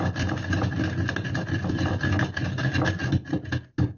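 Wooden pestle grinding broken slate-pencil pieces in a mortar: a steady crunching, scraping grind as the sticks are crushed to powder, breaking into a few separate pounding strikes near the end.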